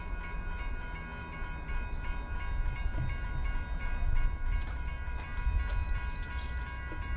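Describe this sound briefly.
Railroad crossing warning bells ringing steadily, starting as the crossing signals activate, with several tones overlapping, over a low rumble.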